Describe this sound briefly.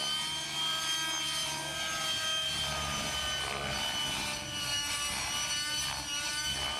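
Radio-controlled nitro model helicopter flying aerobatics: a continuous high whine from the engine and rotors over a buzzing rotor chop.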